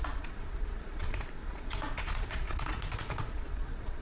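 Computer keyboard typing in several quick bursts of keystrokes, with a low steady hum underneath.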